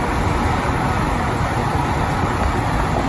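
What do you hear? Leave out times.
Steady road and wind noise of a car at highway speed: a low rumble of tyres and engine under a hiss of rushing air.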